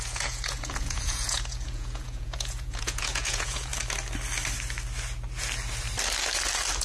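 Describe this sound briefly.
Double-sided carpet seam tape being handled, laid and pressed down along cut carpet edges.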